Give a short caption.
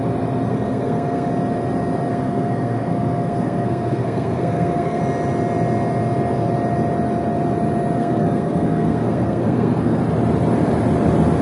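Outdoor unit of a Gree Soyal 12,000 BTU split air conditioner running in heating mode.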